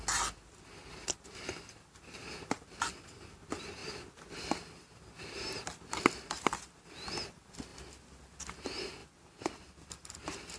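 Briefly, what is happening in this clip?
Metal spoon stirring a thick rice dish in a metal camping pot, with irregular clicks and taps as it knocks and scrapes against the pot.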